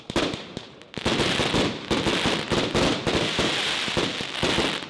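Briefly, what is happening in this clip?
60-shot, 1-inch firework cake (Triplex TXB744 'Bestia') firing: a few separate shots, each a sharp bang that dies away.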